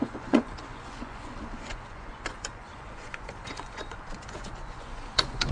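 Scattered light clicks, knocks and rubbing as a gloved hand works a new serpentine drive belt onto the engine's accessory pulleys.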